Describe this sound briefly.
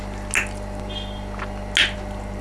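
Mouth noises of someone eating pork curry.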